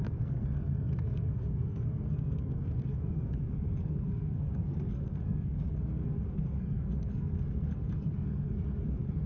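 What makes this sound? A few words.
jet engine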